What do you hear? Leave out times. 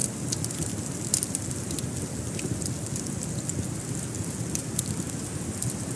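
Fireplace fire crackling: frequent small sharp pops and snaps over a steady low rushing noise.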